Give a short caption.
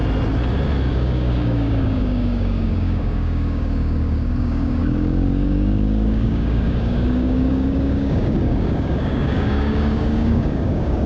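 Vehicle engine running while driving, its pitch rising several times as it accelerates out of bends, over a steady low rumble of wind on the microphone.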